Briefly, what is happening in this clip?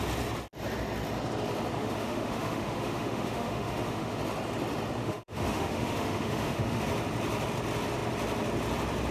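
Steady rushing outdoor noise with low rumbles, broken by four brief dropouts where clips are joined.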